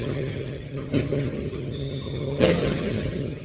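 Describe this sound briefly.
Tennis balls being struck by racquets on an indoor court.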